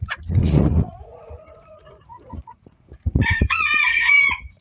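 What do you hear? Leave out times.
Backyard chickens calling.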